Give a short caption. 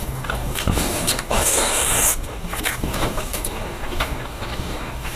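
Close-up mouth sounds of people eating rice and fish soup by hand: wet chewing and lip-smacking with many small clicks.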